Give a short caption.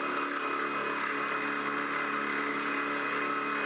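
Proxxon FF 250/BL micro milling machine running at a steady speed of about 2000 rpm.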